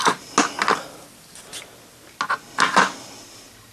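Hand tools or small metal parts being handled: a handful of sharp clicks and clinks in two clusters, the loudest about three seconds in.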